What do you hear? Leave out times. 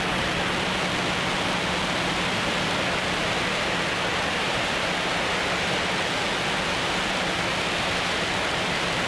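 DJI Phantom 2 quadcopter's propellers and motors in flight, picked up by the camera on the drone as a loud, steady rushing hiss over a low hum.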